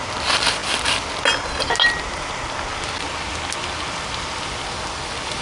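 Plastic bags and bottles being handled: a short rustling of plastic, then two sharp knocks about half a second apart, the second with a brief ringing tone, and a faint tick a little later.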